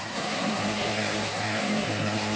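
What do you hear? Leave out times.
Several electric fans running together: a steady motor hum under the rush of air from the spinning blades.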